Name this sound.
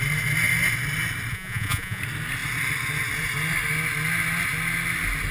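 snowmobile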